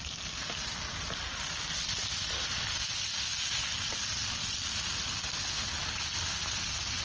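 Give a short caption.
Trigger fish frying in hot oil in a pan over a wood fire: a steady crackling sizzle, with the scrape of a slotted spatula turning the fish.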